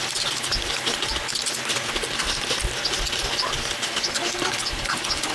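Sped-up eating sounds: rapid open-mouth chewing and lip-smacking on fried fish, with fingers picking at the flesh, heard as a quick run of short wet clicks.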